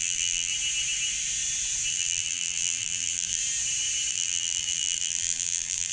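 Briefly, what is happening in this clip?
Cicadas calling in chorus, a very loud, steady, shrill buzz.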